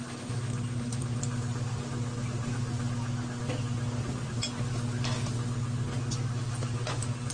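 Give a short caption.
Bread slices deep-frying in oil in an aluminium wok.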